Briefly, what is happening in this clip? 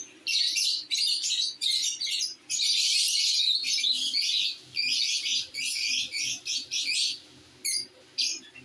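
Many caged lovebirds chirping and squawking together, in repeated high-pitched bursts with short gaps between them.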